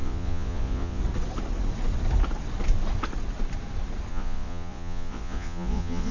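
Truck driving slowly over a rough dirt back road: a steady low rumble from the engine and tyres, with scattered knocks and rattles as it goes over the bumps. Near the end a wavering pitched tone comes in over it.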